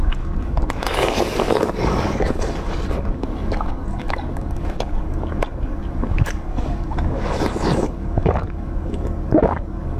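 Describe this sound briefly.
Close-miked eating sounds: biting and chewing a pale, translucent Pikachu-shaped jelly sweet.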